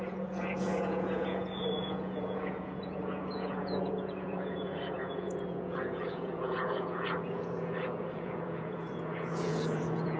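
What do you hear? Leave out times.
Birds chirping over a steady low drone that slowly falls in pitch, with a few brief sharp noises.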